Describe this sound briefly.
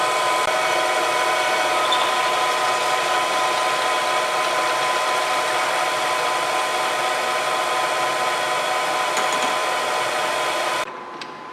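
Metal lathe running with a steady gear whine while a large twist drill in the tailstock bores into the spinning metal workpiece.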